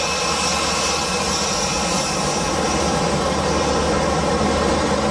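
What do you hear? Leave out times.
Boeing 787-8's Rolls-Royce Trent 1000 jet engines running steadily at low power as the airliner taxis close past, a high whine over a low rumbling hum.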